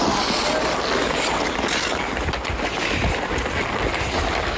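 Ice hockey play: skate blades scraping the ice and several sharp clicks of sticks on puck and ice, over a low wind rumble on the microphone.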